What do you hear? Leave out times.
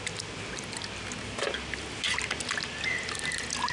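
Water sloshing, splashing and dripping in a steel bowl as pieces of raw fish are washed by hand, with many short scattered splashes and drips.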